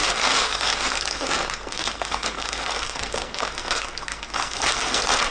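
Clear plastic garment bag crinkling continuously as hands lift, turn and handle it, with a T-shirt folded inside.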